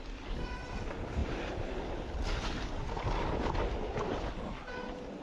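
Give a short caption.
Mountain bike rolling fast down a loose gravel trail: tyres crunching over stones and the bike rattling over the bumps, under a steady rush of wind on the handlebar camera's microphone.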